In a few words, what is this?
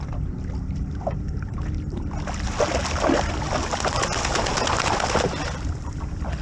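fish splashing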